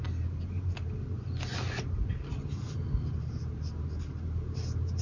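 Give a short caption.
Ink brush pen stroking across IKEA MÅLA drawing paper, a few short, soft scratchy swishes, over a faint, steady low hum.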